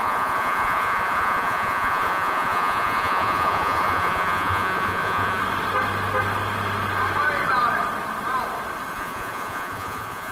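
City street traffic with a car engine passing, its low hum rising in the middle and fading, and faint voices of people talking near the end.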